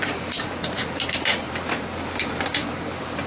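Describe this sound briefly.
Irregular clicks, taps and knocks of plastic and metal flood-lamp parts being handled, twisted and set down on a wooden desk.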